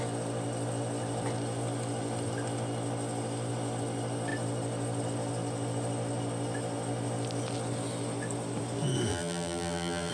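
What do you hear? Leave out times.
Steady low electrical hum with a faint, steady high whine, unchanging throughout.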